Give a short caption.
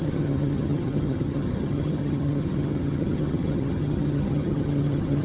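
Steady in-flight cabin noise of a Boeing 737-800 climbing, heard from a window seat over the wing. It is a constant low rumble from its CFM56-7B engines and the airflow past the fuselage.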